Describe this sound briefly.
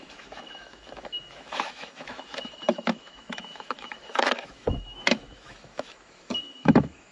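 Unpacking handling noise: packaging and a coiled charging cable being handled and lifted out of an accessory case, with scattered knocks, scrapes and rustles.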